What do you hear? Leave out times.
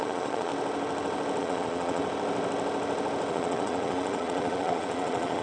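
Bernina sewing machine stitching steadily through fabric and piping.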